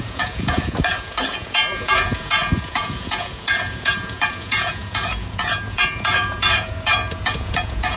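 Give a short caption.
Metal spatula clinking and scraping on a large flat griddle (tawa) as eggs are chopped and pushed together.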